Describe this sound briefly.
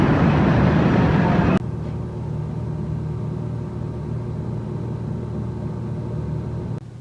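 Steady rushing outdoor noise with indistinct voices and a few faint clicks.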